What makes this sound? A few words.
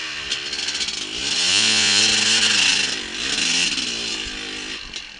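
dirt bike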